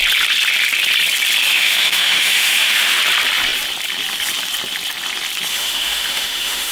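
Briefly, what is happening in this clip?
Water dripping and splashing as soaked pieces of dried grass carp are handled and rinsed in a bamboo basket, with scattered small knocks.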